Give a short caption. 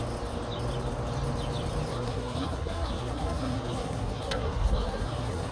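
Outdoor ambience: a steady low rumble with many short, faint high chirps scattered throughout.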